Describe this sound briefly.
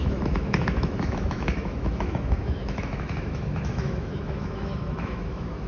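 Railway station platform ambience: a steady low rumble with indistinct voices in the background and scattered sharp clicks and taps throughout.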